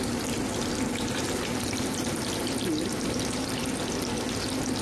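Breadcrumb-coated fish cutlets deep-frying in oil on medium heat: a steady sizzle full of fine crackling, with a steady low hum underneath.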